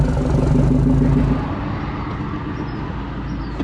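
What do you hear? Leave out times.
Subaru WRX STI turbocharged flat-four running through an aftermarket AWE Touring cat-back exhaust, a deep, steady engine note.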